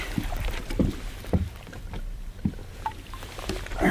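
A few scattered, dull knocks against a fishing boat's hull as a northern pike is landed by hand over the side, with the boat otherwise quiet.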